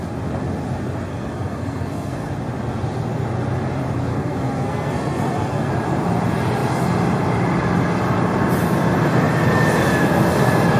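Large hydraulic excavators (a Komatsu PC1250 and a Caterpillar 385) and articulated dump trucks working, their diesel engines running under load with a steady low rumble. The noise grows louder, and a high steady whine joins in during the second half.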